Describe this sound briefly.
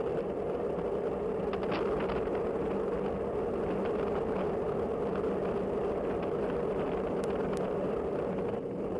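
Steady rush of wind and tyre noise on a camera mounted to a road bicycle riding along an asphalt road at speed, with wind buffeting the microphone.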